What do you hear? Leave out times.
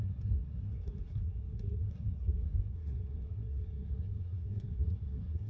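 Jet airliner's landing rollout heard from inside the cabin.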